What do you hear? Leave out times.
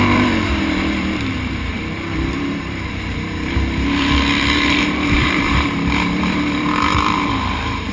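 Can-Am Outlander XXC ATV engine running hard on a racecourse, heard close up, its revs rising and falling again and again as the rider throttles on and off.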